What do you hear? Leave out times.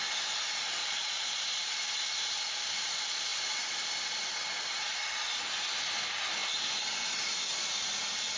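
Brazing torch flame hissing steadily while held on a copper tube past cherry red, overheating the copper until the tube end melts.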